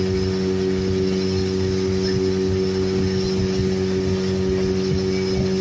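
Motorboat engine running steadily at a constant pitch as the boat cruises.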